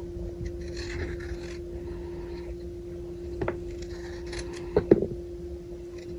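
A small paring knife shaving strips off a raw potato: a few faint slicing strokes, with a few sharp clicks about halfway through, over a steady low hum.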